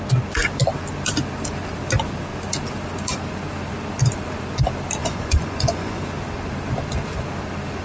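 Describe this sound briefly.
Computer keyboard being typed on: irregular, faint key clicks in short runs with pauses.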